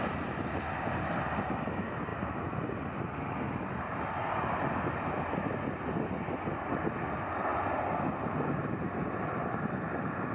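Jet engine noise from a Boeing 767-300 freighter's twin General Electric CF6-80C2 turbofans at takeoff thrust as the plane accelerates down the runway: a steady rushing noise with slow swells.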